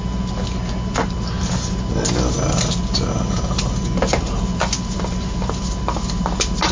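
Baseball trading cards handled and fanned through by hand: soft sliding and flicking of card edges with scattered light ticks, and two sharper taps, one about half a second in and one near the end. A steady low hum sits underneath.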